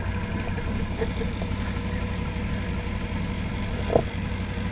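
Can-Am Outlander 1000 ATV's V-twin engine idling steadily, with a brief short sound about four seconds in.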